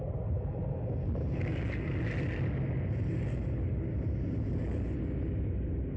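Light-show soundtrack over loudspeakers: a loud, deep rumble with whooshing swells about two, three and a half, and five seconds in.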